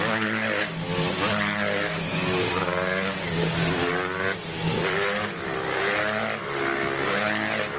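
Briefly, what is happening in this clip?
Motorcycle engines revving inside a steel globe of death, their pitch rising and falling over and over as the riders circle the sphere.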